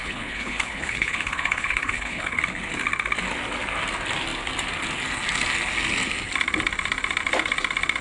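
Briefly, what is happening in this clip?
Battery-powered motor of a Fisher-Price Trackmaster Hurricane toy engine whirring as it pulls a wagon along plastic track, with occasional clicks from the wheels and track.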